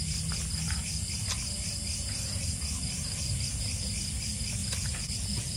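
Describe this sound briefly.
Crickets trilling steadily in a dense, rapidly pulsing chorus. A few light clinks of spoons against plates and the pot are scattered through it.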